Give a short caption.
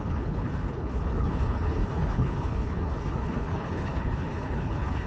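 Steady road and engine rumble of a moving car, heard from inside the cabin.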